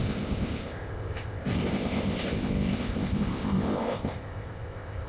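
Steady mechanical running noise with a low hum, easing off twice for about a second.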